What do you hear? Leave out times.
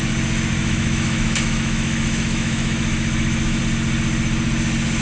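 Steady low drone of a ship's engine heard inside the wheelhouse while under way.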